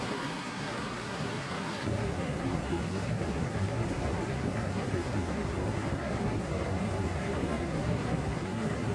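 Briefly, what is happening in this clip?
Heavy farm machinery running steadily.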